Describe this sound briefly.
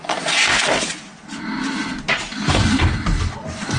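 Rustling of a paper instruction sheet being handled, with light clicks and clatter of plastic model-kit parts sprues being picked up.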